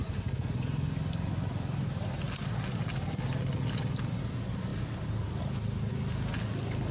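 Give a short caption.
Steady low motor hum, like an engine running nearby, with scattered light clicks and ticks over it.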